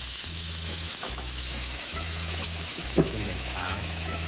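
Scallion, ginger and chili sauce with rice wine sizzling in a wok as it is stirred, with a few sharp clicks of a utensil against the wok.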